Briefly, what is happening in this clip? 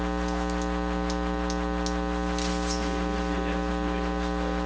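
Steady electrical mains hum in the meeting-room audio feed.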